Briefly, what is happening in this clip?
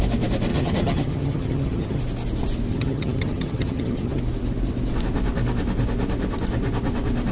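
Bic ballpoint pen (1.6 mm Bic Large) scratching rapidly across paper in quick back-and-forth hatching strokes, with a few quieter stretches between bouts.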